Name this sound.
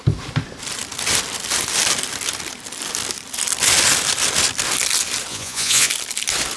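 plastic bag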